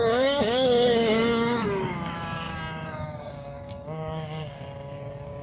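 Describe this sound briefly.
Two-stroke engine of a 1/5-scale gas RC truck, a Rovan Losi 5ive-T clone, revving up and down as it is driven, its pitch rising and falling with the throttle.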